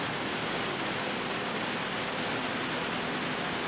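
Steady, even hiss of background noise, with no other sound standing out.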